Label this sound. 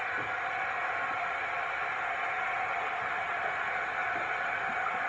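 faucet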